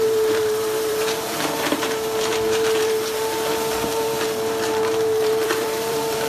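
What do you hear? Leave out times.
Upright vacuum cleaner running with a steady motor whine while sucking up sequins, glitter and beads from a shag rug, the debris clicking and rattling up through the machine.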